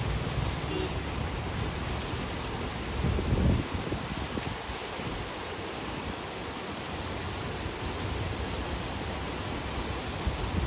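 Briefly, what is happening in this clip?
Floodwater rushing and churning over a road edge, a steady noisy rush throughout.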